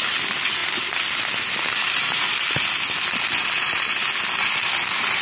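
Steaks searing on a very hot flat-top griddle at about 430 degrees: a steady sizzle with scattered small pops and crackles.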